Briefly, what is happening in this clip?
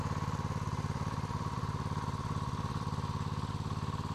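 Small petrol engine of a Ferrari walk-behind tractor running steadily while it drives a BCS rotary tiller through the soil.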